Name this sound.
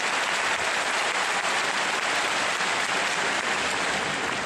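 applause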